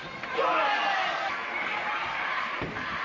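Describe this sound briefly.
Table tennis rally: a plastic ball struck by paddles and bouncing on the table, heard as sharp single clicks.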